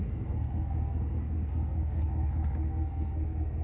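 Pickup truck engine idling: a steady low rumble with a faint even hum above it.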